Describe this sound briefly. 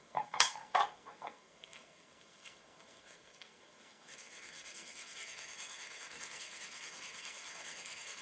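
A few light knocks as a small carved wooden piece is picked up.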